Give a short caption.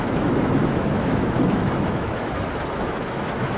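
Steady rain heard from indoors.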